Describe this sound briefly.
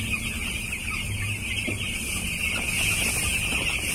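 A large flock of eight-day-old broiler chicks peeping together.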